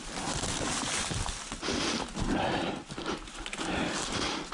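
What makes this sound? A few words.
twigs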